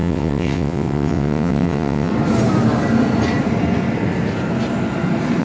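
Tram running along its rails close by: a steady low rumble.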